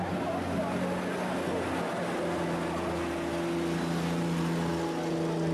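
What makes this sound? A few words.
vehicle engine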